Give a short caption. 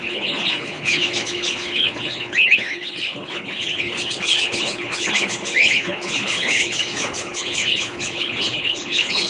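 A cage full of young quail chicks chirping continuously, many short high peeps overlapping with no pause.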